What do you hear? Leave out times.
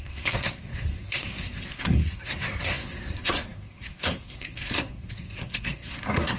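Clutch plates of a ZF 8HP55 automatic transmission clicking and clinking irregularly as they are handled and fitted into a clutch pack.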